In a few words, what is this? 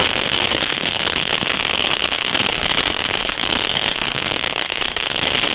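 firework fountain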